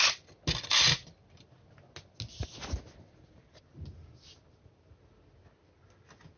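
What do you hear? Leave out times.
A 1950s Arnold A643 tin wind-up motorcycle.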